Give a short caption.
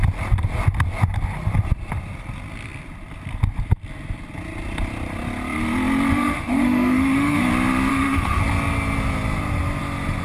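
Motocross dirt bike engine revving up and easing off over and over as the rider works the throttle and gears, heard from a camera mounted on the bike. Rushing wind, and sharp knocks as the bike crosses rough ground.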